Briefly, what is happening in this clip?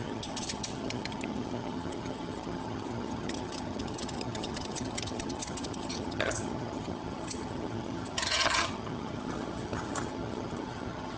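Small metal clicks and scrapes of a brass padlock being taken apart by hand, the lock's plug and parts coming out and being set down.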